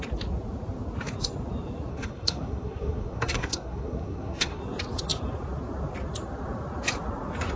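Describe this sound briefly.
Blue jay picking at sunflower seeds in a small metal dish on a wooden table: scattered, irregular sharp clicks and taps of its beak over a faint quiet background.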